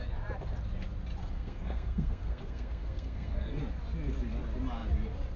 Rome, in front of Stazione Termini - Termini bus depot
(binaural)
waiting for a bus H to arrive. buses nearby operating their pneumatic suspension, which made a characteristic rhythm. people of many nationalities standing on the platform. entering the crowded bus.